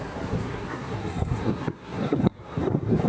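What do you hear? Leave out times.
Steady running noise of a slow-moving vehicle, with wind buffeting the microphone.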